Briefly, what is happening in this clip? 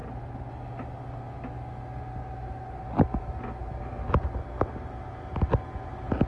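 Steady low hum of running machinery in a yacht's engine room.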